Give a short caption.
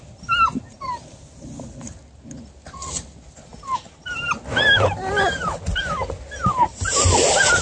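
Six-week-old bluetick beagle puppies whining.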